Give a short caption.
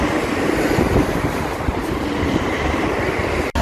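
Aston Martin DBX's twin-turbocharged V8 idling, heard up close at the open engine bay as a steady low rumble.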